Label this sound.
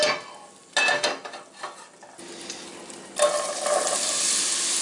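frying vegetables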